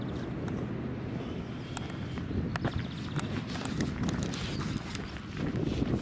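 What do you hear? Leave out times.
A wheeled armoured vehicle's engine running steadily.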